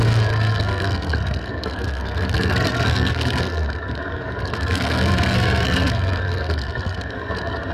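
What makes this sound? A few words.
motorcycle engine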